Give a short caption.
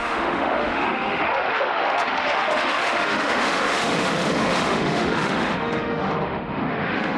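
Sukhoi Su-27 fighter's twin AL-31F turbofans passing during a flying display.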